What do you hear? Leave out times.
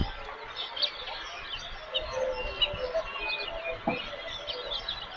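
Many small birds chirping and calling in short, quick notes over a faint hiss.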